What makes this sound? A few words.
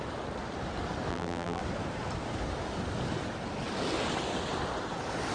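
sea waves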